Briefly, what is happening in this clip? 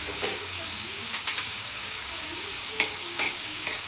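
Chopped capsicum, onion and tomato sizzling in hot oil in a kadai while being stirred with a metal spoon, which clicks against the pan a few times.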